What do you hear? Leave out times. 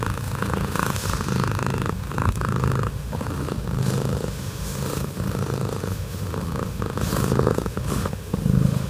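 Domestic cat purring softly and steadily in an even in-and-out pulse, a contented purr while it is being scratched on the head and chin.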